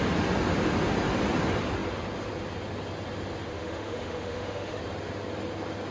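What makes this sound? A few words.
air shower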